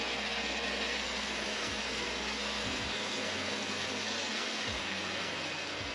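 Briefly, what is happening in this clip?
Predator 212 single-cylinder engine running on a mini bike up on a stand, driving the chain drivetrain so that both the rear and front wheels spin freely, with whirring and rattling from the chains and sprockets.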